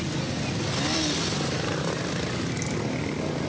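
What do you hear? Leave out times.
A pack of small motorcycles running at low speed close by, engines idling and blipping.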